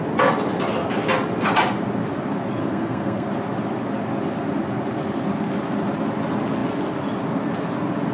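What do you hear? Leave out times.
Steady hiss of a kitchen around a fish grill.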